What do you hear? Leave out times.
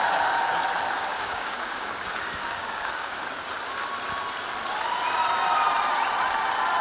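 Large arena crowd applauding, with a few faint voices calling out over the clapping.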